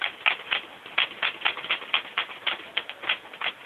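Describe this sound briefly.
Samoyed puppy gnawing on a toy.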